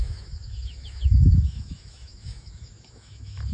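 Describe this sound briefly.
Open-air savanna ambience: wind buffets the microphone in irregular low rumbling gusts.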